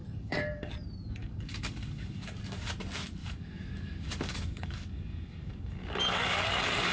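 Power drill boring a pilot hole into an aluminium Teksid 4.6 V8 engine block, the bit lubricated with penetrating oil. There is a low hum with scattered clicks at first; about five and a half seconds in, the drill runs up to speed and cuts into the metal, a loud whir that ends abruptly.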